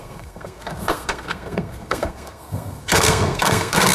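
A socket clicks onto a bolt. Then, about three seconds in, a cordless impact wrench starts hammering in short rapid bursts, about two or three a second, as it snugs an M12 chassis bolt in its torque-limited tyre mode.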